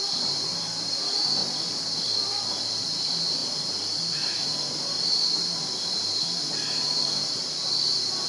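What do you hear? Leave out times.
Steady, high-pitched chorus of insects trilling without a break.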